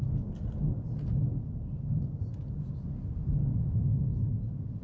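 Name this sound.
thunder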